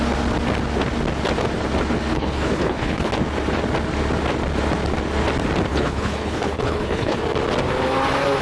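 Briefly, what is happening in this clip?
Cars driving together in traffic: a steady engine and road drone.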